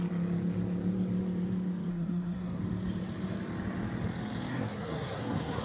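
Racing powerboat engine running at speed out on the course, a loud steady drone that eases a little as the boat moves away.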